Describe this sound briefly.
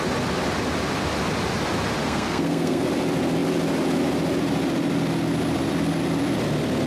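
A ferry's engines running steadily, heard from on board over a rush of water and wind noise.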